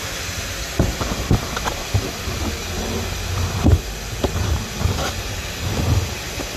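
A handful of sharp knocks and taps over a low rumble, kitchen handling sounds around a pot on the hob. Two come close together early on and the loudest falls about three and a half seconds in.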